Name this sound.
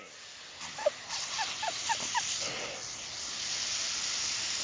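dog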